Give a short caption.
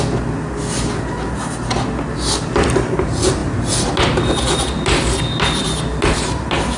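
Chalk on a chalkboard: a string of short strokes and sharp taps, about fifteen at uneven intervals, as lines and dots are drawn.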